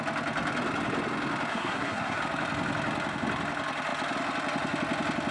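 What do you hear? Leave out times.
Single-cylinder diesel engine of a two-wheel walking tractor running under load as it drags a loaded trailer through deep mud, a steady fast chugging.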